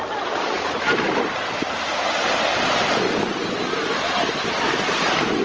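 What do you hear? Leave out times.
Ocean surf washing in over the shallows, with wind buffeting the microphone.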